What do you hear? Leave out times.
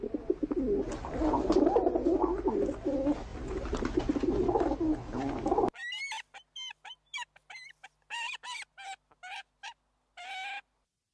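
Ducks quacking in quick runs of short calls, stopping and starting throughout.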